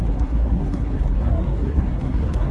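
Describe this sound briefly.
Steady low rumble of a car driving along at road speed, heard from inside the cabin: engine and tyre noise.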